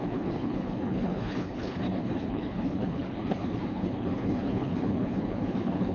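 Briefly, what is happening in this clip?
Steady drone of a vehicle driving along a city road, engine and tyre noise together, with a few short clicks or knocks now and then.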